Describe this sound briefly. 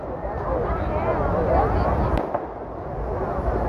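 Firecrackers going off one at a time: about a dozen single sharp bangs at irregular intervals, over the voices of a crowd.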